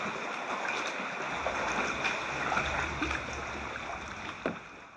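Choppy sea water splashing and slapping around a plastic kayak's bow in a sea cave, heard through a camcorder's waterproof housing, with a steady low rumble from about one and a half seconds in. A single sharp knock comes about four and a half seconds in, and then the sound fades out to silence.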